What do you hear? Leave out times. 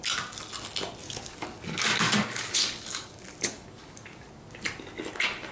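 A person eating crispy fried chicken wings: irregular crunching and chewing, with bites of crackly fried skin.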